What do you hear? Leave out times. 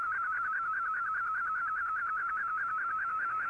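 Shortwave MFSK picture transmission from the Shortwave Radiogram, demodulated by an Icom IC-R8600 receiver: a steady data tone with a fast, even flutter, as an image is being sent.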